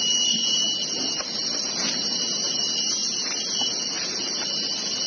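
Cicadas droning in the forest: a loud, steady, very high-pitched buzzing that slowly swells and eases.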